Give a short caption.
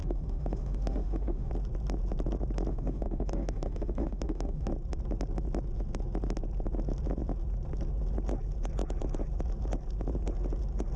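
Heavy wind buffeting on the microphone during a bicycle ride: a constant low rumble with many small clicks and rattles mixed in.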